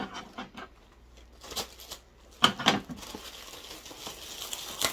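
Plastic packaging crinkling and a cardboard shipping box rustling as items are handled and lifted out, with a few sharp clicks and knocks. The crinkling turns steadier in the second half.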